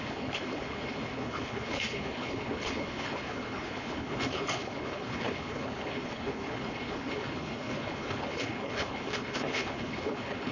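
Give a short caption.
Water flowing steadily in a stream.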